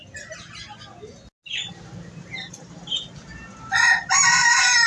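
A rooster crows once about four seconds in, a loud call whose long final note falls in pitch.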